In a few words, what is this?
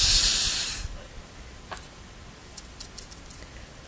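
blowing through straw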